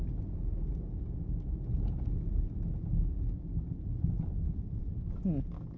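Steady low road-and-engine rumble inside a car's cabin while driving, with a short hum from the driver near the end.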